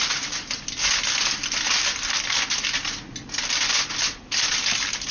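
Aluminium foil crinkling as hands press and crimp it down over the rim of a baking dish, in short, uneven spells of crackling.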